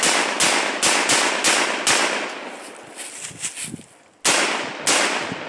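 AR-15 rifle in 5.56/.223 firing rapid semi-automatic shots: seven in about two seconds, then a pause and two more shots near the end, each crack trailing off into the woods.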